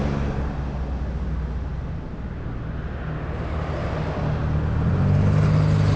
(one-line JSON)
{"title": "neoscenes: pull-out on 17", "date": "2010-08-05 23:14:00", "latitude": "37.16", "longitude": "-121.99", "altitude": "379", "timezone": "America/Los_Angeles"}